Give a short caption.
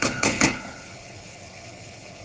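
A wooden spoon stirring sliced boiled eggs in a thick sauce in a pan, over a low steady sizzle. There are two quick runs of knocks with a short ring against the pan.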